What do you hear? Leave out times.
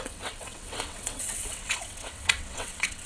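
A person chewing grilled pork galbi close to the microphone, with irregular wet smacks and clicks of the mouth over a low steady hum.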